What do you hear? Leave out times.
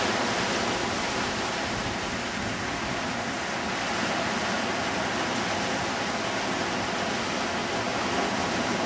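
Ocean surf breaking and washing up a sandy beach.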